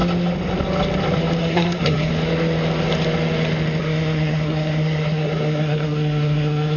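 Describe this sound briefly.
IMCA Sport Compact race car's four-cylinder engine running hard under race load, heard from inside the car.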